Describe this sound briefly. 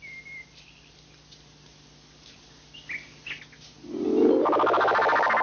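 A steady low hum with faint short chirps.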